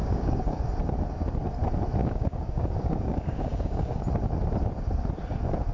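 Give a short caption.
Riding a Suzuki V-Strom 650 motorcycle: a loud, steady rush of wind on the microphone, with the bike's V-twin engine and road noise running underneath.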